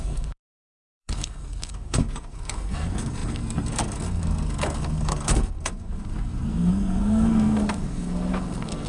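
Off-road 4x4 SUV engine revving up and down as it works over rough ground, with sharp knocks and clatter. The sound drops out completely for under a second near the start.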